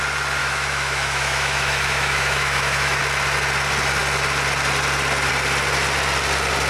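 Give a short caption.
Deutz 6207 tractor engine running while it pushes snow with a front plough.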